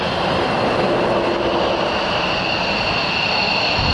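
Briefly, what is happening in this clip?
F-15C Eagle's twin jet engines running at high power for takeoff.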